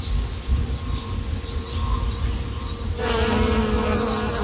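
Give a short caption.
Honeybee buzzing in flight close to the microphone.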